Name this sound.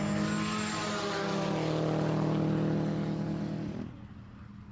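car engine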